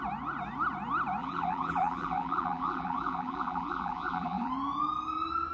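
FDNY EMS ambulance siren on the yelp setting, sweeping up and down fast, about three times a second, then switching a little past three and a half seconds in to a slow rising wail.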